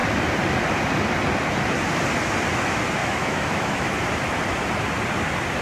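Ocean surf breaking on a sandy beach: a steady, unbroken wash of noise with no single wave crash standing out.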